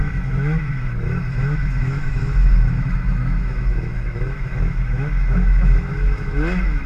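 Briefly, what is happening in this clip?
Arctic Cat 8000 XF snowmobile's two-stroke twin engine winding down.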